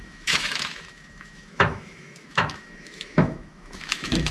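About five footsteps on plastic floor sheeting coated with wet epoxy overspray, each sole sticking to the sheet and peeling off with a short crackle.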